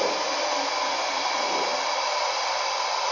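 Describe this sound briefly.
Gauge 1 model steam tank locomotive running slowly, its smoke unit puffing vapour from the cylinders.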